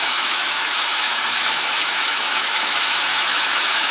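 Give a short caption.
Buttermilk-soaked, flour-dredged chicken gizzards deep-frying in a pot of hot oil.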